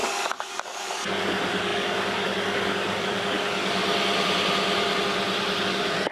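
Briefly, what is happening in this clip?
Cooling fans of a running desktop computer on an open test bench, a steady whooshing noise with a faint hum.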